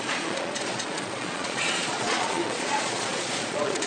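Steady supermarket background noise with voices, at a self-checkout.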